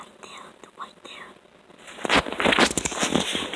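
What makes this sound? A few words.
whispering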